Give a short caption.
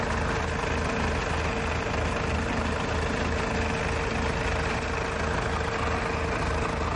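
Mazda 2.2 Skyactiv-D diesel engine idling with a rattling noise from the bottom of the engine. The mechanics trace it to a chain under the sump that is probably stretched, with its tensioner fully out.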